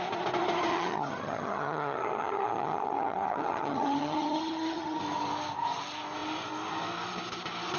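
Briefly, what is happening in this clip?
Drift car's 2JZ straight-six engine revving hard, its pitch repeatedly rising and falling as the throttle is worked through a drift, with tyres squealing and hissing as they spin.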